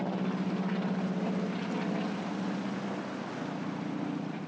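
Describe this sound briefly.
Ocean waves washing in and swirling among shoreline rocks.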